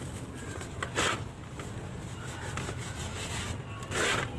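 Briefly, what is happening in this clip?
Dry, dusty cement balls crushed and crumbled by hand, giving irregular gritty crunches and crackles with soft rustling of powder pouring off the fingers.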